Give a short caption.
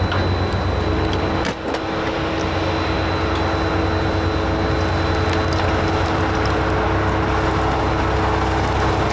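Street traffic: vehicle engines running and cars passing.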